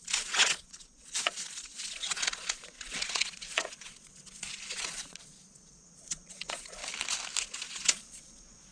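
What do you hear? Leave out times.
Dry fallen leaves crackling and rustling in irregular bursts as gloved hands and a knife dig through the leaf litter to cut out a mushroom.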